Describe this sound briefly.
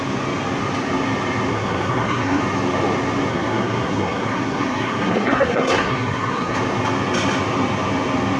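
Steady hum of a commercial kitchen's ventilation, the extractor fan running with a few fixed tones in its drone.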